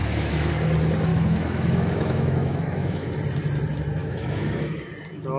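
A motor vehicle's engine running close by: a steady low rumble that fades away about five seconds in.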